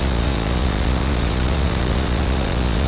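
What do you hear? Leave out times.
Steady low electrical hum and hiss of blank videotape playing back.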